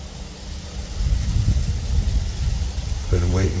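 Wind buffeting the microphone: a low, uneven rumble that starts about a second in and holds.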